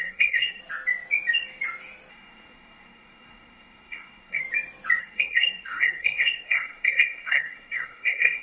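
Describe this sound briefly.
Yellow-vented bulbul (trucukan) calling in two long runs of quick chattering notes that jump up and down in pitch.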